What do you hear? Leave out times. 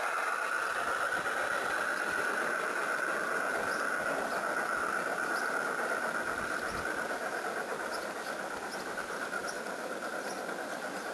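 1:29-scale model passenger cars rolling past on garden railway track: a steady rolling rumble of wheels on rail that slowly fades, with a few low buffets of wind on the microphone.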